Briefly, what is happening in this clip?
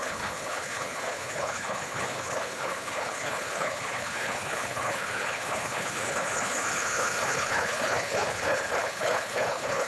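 Model trains running on a layout: a steady whirring rumble of wheels and motors on metal track.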